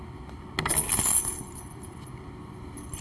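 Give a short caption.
Tambourine shaken, its metal jingles rattling.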